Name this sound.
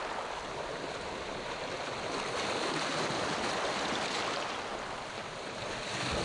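waves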